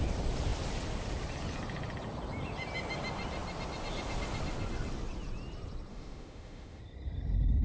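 Film-trailer evening outdoor ambience: a steady hiss with a thin high whine and a run of short chirps, fading away. About seven seconds in, a deep low rumble swells up and becomes the loudest sound.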